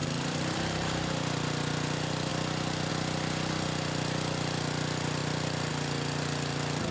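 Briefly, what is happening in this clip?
Honda GCV190 pressure washer engine pull-started on choke, catching at once.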